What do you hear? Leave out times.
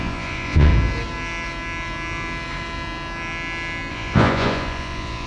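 Electric hair clippers running with a steady hum as they cut hair.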